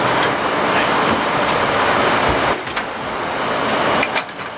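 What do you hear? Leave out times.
Military Humvee's diesel V8 running as the vehicle is driven, heard from on board, with loud steady road noise.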